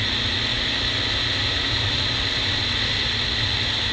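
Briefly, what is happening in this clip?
Honda TRX400EX quad's single-cylinder four-stroke engine running steadily under way.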